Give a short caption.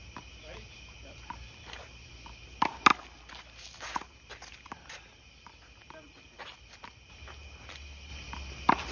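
Handball rally: sharp slaps of a rubber handball struck by hand and hitting the concrete wall and court.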